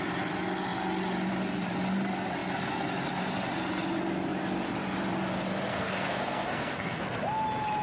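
Engine of a lifted Chevy pickup on giant tires running steadily as the truck drives slowly across dirt. A single held tone about a second long sounds near the end.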